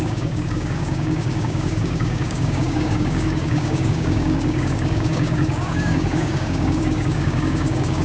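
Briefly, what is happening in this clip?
A boat motor running steadily, heard from on board as a constant low hum, with a few faint distant voices above it.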